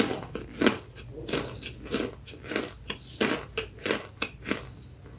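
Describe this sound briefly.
Close-up chewing of crunchy oven-baked starch chunks.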